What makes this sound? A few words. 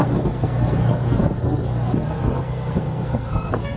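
fire truck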